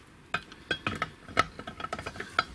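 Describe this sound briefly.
Steel gear cluster clinking and rattling against the aluminium Vespa BFA 306 engine case as it is set in by hand: a fit check of whether the gears scrape the inside of the case.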